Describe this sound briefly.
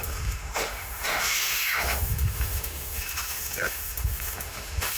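Garden hose spraying water onto a lathered dog's coat to rinse off the shampoo, in several hissing bursts.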